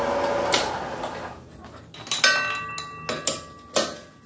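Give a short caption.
Metal lathe turning a motorcycle wheel clamped in its chuck. There are a few sharp metallic knocks.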